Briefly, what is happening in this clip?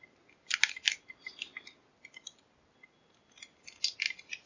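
Hard plastic action figure handled and turned in the hands: faint clicks and scrapes of plastic parts and fingers on plastic, coming in several short clusters.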